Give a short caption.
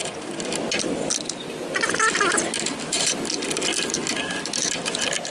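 Small metal clicks, clinks and rattles, many in a row, as a cut-off disc, its flange nut and a spanner wrench are handled and fitted onto an angle grinder.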